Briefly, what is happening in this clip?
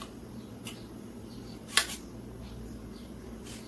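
A metal spoon clicks and taps against a ceramic bowl as milk powder is tipped in.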